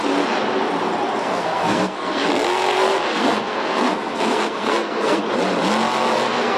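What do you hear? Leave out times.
Monster truck's supercharged V8 engine revving hard, its pitch rising and falling in repeated surges as the truck is driven and wheelied across the dirt.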